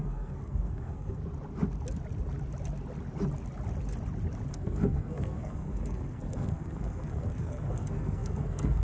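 Wind on the microphone and water lapping against a fishing kayak's hull, with light knocks or splashes about once a second.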